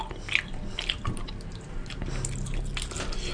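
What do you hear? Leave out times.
Close-miked chewing of mouthfuls of rice and chicken curry, with many irregular wet mouth clicks and smacks.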